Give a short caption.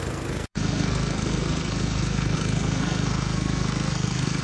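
Small boat's gasoline engine running steadily under way.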